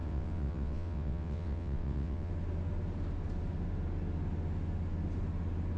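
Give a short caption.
Scania K230UB bus's 9.3-litre DC9 diesel engine, heard from inside the cabin, running at a steady pitch with a low drone as the bus cruises, over road noise.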